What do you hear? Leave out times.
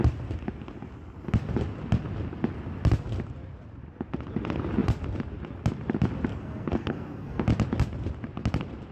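A fireworks display.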